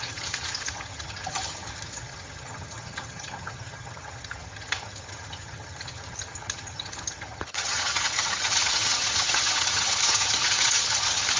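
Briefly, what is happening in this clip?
Garlic sizzling in hot oil in a nonstick frying pan.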